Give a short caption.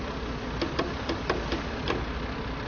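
Heavy truck diesel engine idling steadily.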